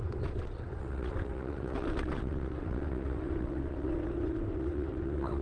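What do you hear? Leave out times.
Car driving at low speed, with a steady low rumble of road and engine noise.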